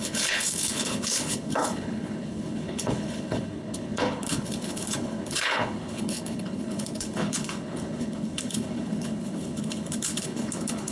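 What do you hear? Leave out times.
A kitchen knife tapping and scraping on a plastic cutting board while an onion's papery skin is peeled off, in scattered irregular clicks.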